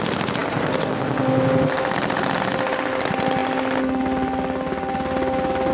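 Automatic weapon fire in long, rapid strings of cracks that run almost without a break.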